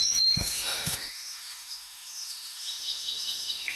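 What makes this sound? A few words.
birds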